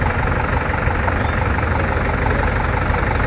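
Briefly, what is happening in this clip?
Farm tractor's diesel engine idling with a steady low rumble and an even, rapid ticking knock.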